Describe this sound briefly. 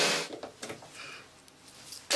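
Boxford lathe running with a 5 mm twist drill in the tailstock drilling into the spinning part, a steady motor and drive whine.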